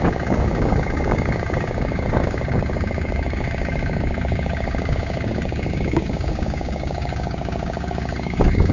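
A small fishing boat's engine running steadily at idle, with a louder patch of bumping near the end.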